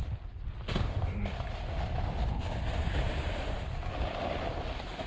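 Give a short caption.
Snowboard sliding and carving over soft, slushy spring snow, a continuous scraping hiss, with wind buffeting the microphone as a steady low rumble.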